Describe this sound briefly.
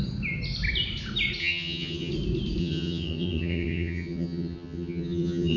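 Songbirds singing.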